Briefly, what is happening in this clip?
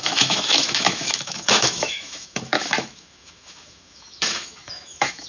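Cardboard shipping box being cut open with a box cutter: the blade scraping and slicing through packing tape and cardboard, with crackling, rustling and knocks as the flaps are handled.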